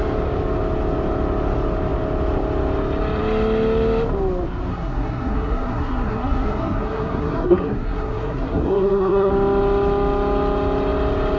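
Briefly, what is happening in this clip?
Ferrari 812 GTS's naturally aspirated V12 with a Novitec exhaust, heard from the driver's seat while cruising on the motorway. The engine note eases down slowly and steps at several gear changes.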